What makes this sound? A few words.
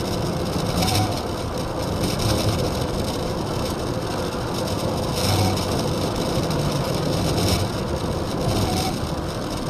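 car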